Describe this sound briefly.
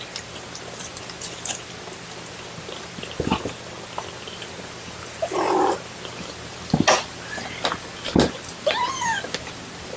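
Young kittens mewing.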